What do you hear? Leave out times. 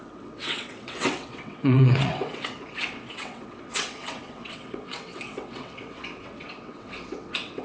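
Close-up eating sounds: chewing and lip-smacking on chicken, with many small clicks and clinks, and a few brief murmurs.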